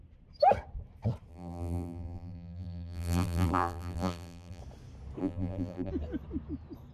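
Jack Russell terrier barking and snarling: one sharp, loud bark about half a second in and another just after, a tangle of barks and snarls around the middle, then a quick string of short growling yaps near the end.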